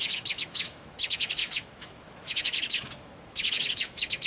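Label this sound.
goldfinch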